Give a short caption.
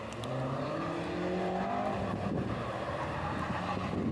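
Engines of classic rear-wheel-drive Fords climbing a steep hairpin road, revving up through the gears.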